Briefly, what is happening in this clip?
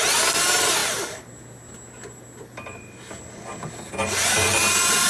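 Handheld power drill spinning a flexible-shaft brush through the wood boiler's vertical heat-exchanger tubes.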